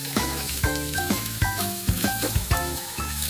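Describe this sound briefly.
Raw scallops frying in hot oil with garlic, onion and ginger in a nonstick pan.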